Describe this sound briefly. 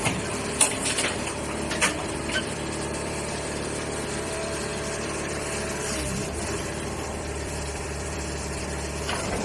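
Hitachi ZX120-6 excavator's diesel engine running steadily, with the hydraulics working the boom and tracks.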